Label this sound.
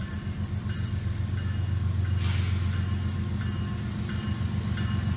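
train horn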